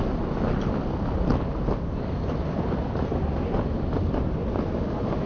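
Passenger train running on the rails: a steady low rumble with a few faint clicks from the wheels.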